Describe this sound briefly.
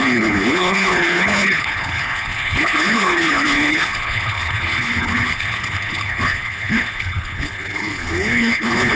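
Dirt bike engine revving hard under load while racing, its pitch climbing and dropping again and again through the gears.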